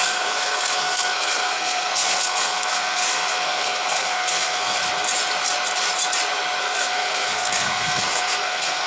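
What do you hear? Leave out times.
Freshly roasted coffee beans rustling and rattling as they are stirred in the Cormorant CR600's cooling tray, over the steady whirr and whine of the roaster's fan.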